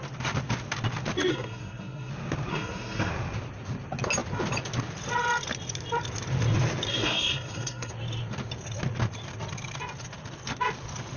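Metal starter-motor parts clinking and knocking against each other and the workbench as they are handled and cleaned, in irregular sharp clicks, over a steady low hum.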